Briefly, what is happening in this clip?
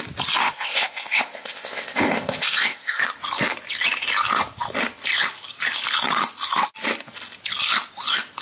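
Close-miked crunching and chewing of freezer frost: a dense run of crackly crunches, with a few heavier bites spread through.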